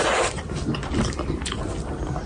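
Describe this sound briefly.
Close-miked mouth sounds of a person eating oily chicken skin curry and rice by hand: chewing, wet lip smacks and finger-licking, in a steady run of short clicks and squelches.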